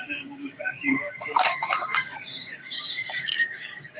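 Trading cards and a small box lid handled by hand: light rustling with a few sharp clicks, the loudest about one and a half seconds in.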